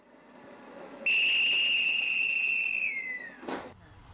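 A train whistle sounding one long, steady, high note for about two seconds, its pitch sagging as it dies away, followed by a short rush of noise. Before it, a faint noise swells up.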